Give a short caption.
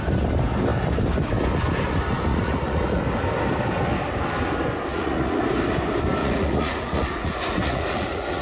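Airbus A330-343 airliner's Rolls-Royce Trent 700 turbofans on landing approach: a continuous jet roar.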